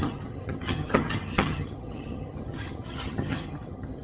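Large Victorinox knife slicing through a cold slab of homemade bacon on a cutting board, the blade knocking softly against the board a few times a second or so in and once more near the end.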